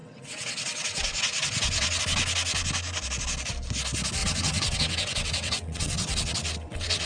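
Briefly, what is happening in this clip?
220-grit sandpaper rubbed by hand over a wet, hazy plastic headlight lens.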